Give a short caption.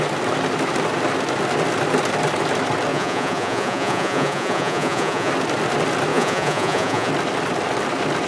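Heavy rain falling steadily on a car's roof, heard from inside the car as a dense, even patter.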